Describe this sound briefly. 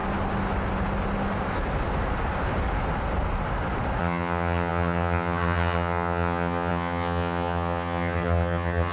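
Road noise inside a moving car: steady tyre and engine noise.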